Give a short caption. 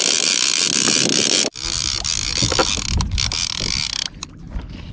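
Conventional fishing reel in a dense, steady ratcheting whirr as the line is worked against a hard-pulling fish.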